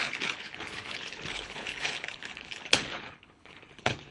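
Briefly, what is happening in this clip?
Pleated paper blind being unfolded and pressed into place: stretches of paper rustling and crinkling.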